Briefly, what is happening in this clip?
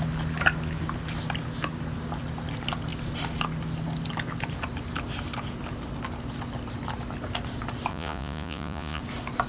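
A beagle eating dry kibble from a stainless steel bowl: irregular crunches and clicks of the food.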